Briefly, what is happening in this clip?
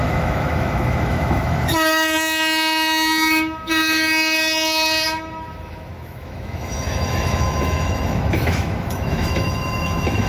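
GE No. 108 diesel locomotive running under load as it hauls container flatcars past.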